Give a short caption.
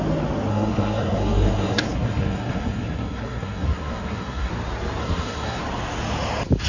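Road traffic on a city street.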